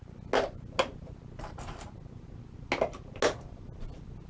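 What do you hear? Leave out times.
Sharp plastic clicks and snaps from a Spektrum DX6i radio transmitter being handled while its batteries are changed, about eight clicks spread irregularly through.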